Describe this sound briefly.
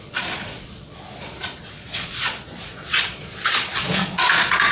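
Mason's trowel scraping and tapping in wet cement screed mortar as it is packed over a steel wire mesh laid across a screed joint: irregular scrapes and knocks.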